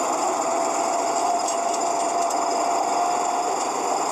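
Gator utility vehicle's engine running as it drives over a pasture: a steady drone with a thin held whine that fades out about three and a half seconds in.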